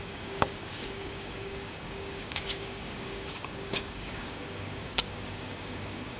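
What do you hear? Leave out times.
Sharp metal clicks, about five spread irregularly with two close together, from the lockwork of a Hahn .45 revolver being worked by hand; the action works only up to a point.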